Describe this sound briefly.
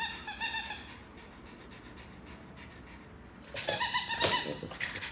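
Excited French bulldog making high whines and yips while jumping at a toy held above her.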